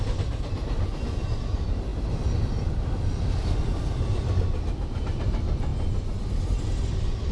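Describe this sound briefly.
Double-stack intermodal container cars rolling past: a loud, steady rumble of steel wheels on rail, with repeated clicks as the wheels cross rail joints.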